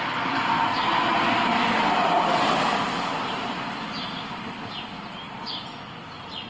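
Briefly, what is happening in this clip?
A passing vehicle.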